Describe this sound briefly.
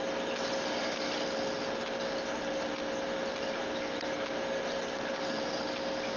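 Steady mechanical hum and hiss with a constant tone.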